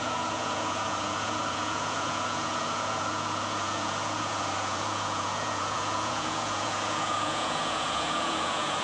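Diesel engine of a loaded Mitsubishi Fuso dump truck pulling steadily up a gravel incline, holding even revs, a little louder as it draws close about seven seconds in.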